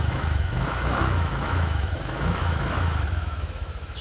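Honda Vario scooter's single-cylinder engine running close by with an uneven low rumble.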